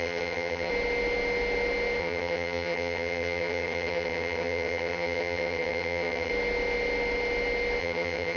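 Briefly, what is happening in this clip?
Helicopter in steady climbing flight: an even drone with a constant whine that holds the same pitch throughout.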